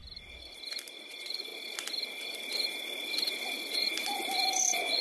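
Insects chirping in a steady pulse, a little under twice a second, over a continuous high trill, fading in and growing louder. A few scattered clicks and one falling call about four seconds in.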